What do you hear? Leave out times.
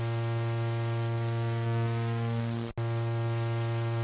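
Car horn sounding in one continuous, very loud, harsh blare.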